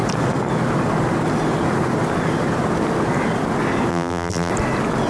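Mallard ducks quacking faintly and now and then over a steady background hiss, with a few short sharp clicks.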